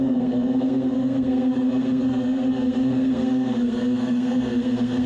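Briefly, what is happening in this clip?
Quadcopter drone's motors and propellers humming at a steady pitch, heard close up from the drone's own camera.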